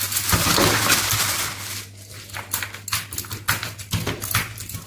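Raw mutton pieces being tipped onto a stainless-steel plate: a dense patter of pieces landing for about two seconds, then scattered clicks and soft slaps as a hand moves the meat around on the metal.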